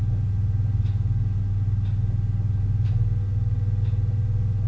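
Steady low electrical hum, like mains hum picked up by the recording, with faint short ticks about once a second.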